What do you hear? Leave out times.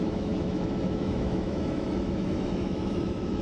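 Boeing 787-8 cabin noise in flight: a steady low rumble of engines and airflow.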